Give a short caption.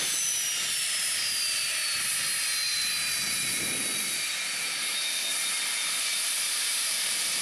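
Cessna Citation business jet's twin turbofan engines whining as it taxis past: a high whine that slowly climbs in pitch and grows louder.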